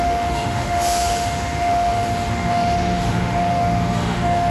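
Level-crossing warning alarm sounding a steady tone that repeats a little faster than once a second, over the low rumble of road traffic, with a brief hiss about a second in.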